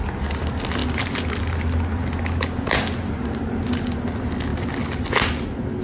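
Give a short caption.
Packaging and accessories being handled: plastic crinkling and rustling.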